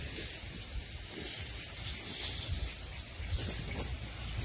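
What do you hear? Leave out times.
Steady outdoor ambience: a constant high-pitched hiss over a low, uneven wind rumble on the microphone, with a few faint rustles.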